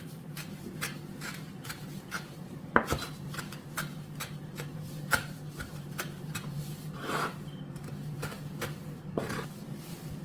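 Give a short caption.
Kitchen food-prep sounds.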